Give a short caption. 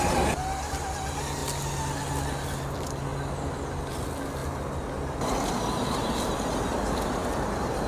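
Axial Honcho RC crawler's 35-turn brushed electric motor and gears whining steadily at low crawling speed over rock, heard in several short clips with abrupt changes between them.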